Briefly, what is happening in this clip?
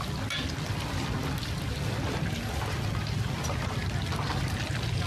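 Hot oil bubbling and sizzling as batter fritters deep-fry in a pan, over a steady low hum. A few sharp clicks stand out.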